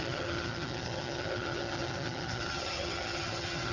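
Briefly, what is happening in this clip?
Large belt sander running steadily with a fresh belt, a cast iron part with brazed welds pressed against it and being ground flat.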